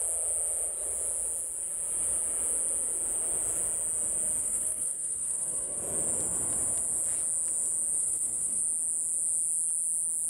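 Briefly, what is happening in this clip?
A jet airliner climbing away after take-off.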